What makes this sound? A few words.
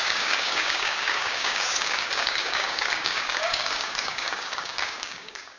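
applause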